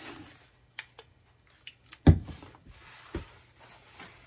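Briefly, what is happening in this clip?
Paper towel rustling and crumpling as small potentiometer parts are handled and wiped.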